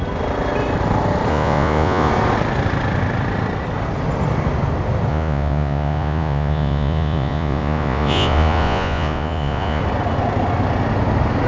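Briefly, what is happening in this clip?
Motorbike engine running as it rides through city traffic, with the steady rumble of surrounding vehicles.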